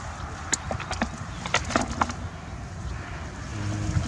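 A blue mesh scoop net being shaken out over a plastic bucket, with a quick run of short taps and rustles in the first half as the catch drops in, over a steady low rumble.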